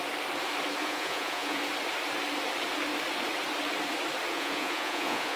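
Paella of seafood broth and rice boiling in the pan on a gas burner: a steady hiss of fine bubbling.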